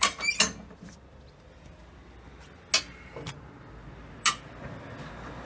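Sharp metallic clinks of steel tools and parts on a Land Rover Discovery's front suspension as the axle is jacked back up to seat the compressed coil spring: a quick pair at first, then three single clinks spread over the next few seconds.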